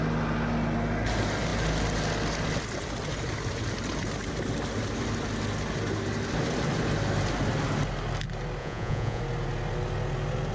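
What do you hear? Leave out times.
Tractor diesel engines pulling loaded forestry trailers through mud, working under load with the engine pitch rising and falling.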